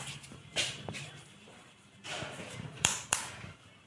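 Hands patting, rubbing and turning a flour-dusted ball of potato-stuffed dough: a few soft swishes, with two sharp clicks a little after three seconds in.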